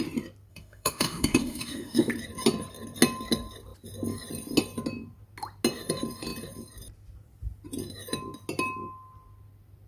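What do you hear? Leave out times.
Metal spoon stirring a sauce in a ceramic bowl, clinking against the sides.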